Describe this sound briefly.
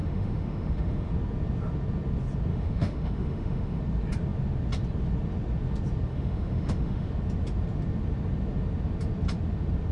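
Steady roar inside the cabin of an Airbus A350 in flight: engine and airflow noise, strongest low down, with scattered faint clicks and rattles.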